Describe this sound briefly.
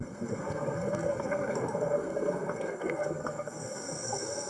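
Scuba regulator breathing underwater.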